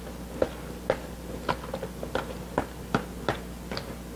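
A spoon stirring a wet, chunky chopped-tomato mix in a clear mixing bowl. It clicks against the side of the bowl about twice a second at uneven intervals.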